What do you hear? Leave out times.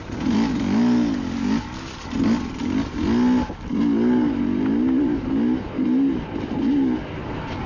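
Dirt bike engine revving up and falling back again and again as it is ridden along a rough trail, with frequent knocks and rattles.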